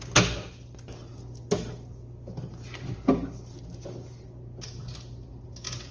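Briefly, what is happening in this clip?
Scattered clicks and knocks of steel water-pump pliers and wood as pins are worked out of the joints of an old wooden doll bed and the loose parts are handled, over a steady low hum.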